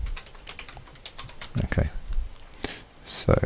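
Typing on a computer keyboard: a quick run of key clicks in the first half, then a few scattered keystrokes.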